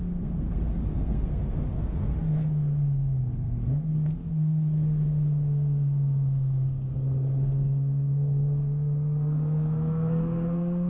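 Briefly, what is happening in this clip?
Honda S2000 track car's four-cylinder engine heard from inside the cabin.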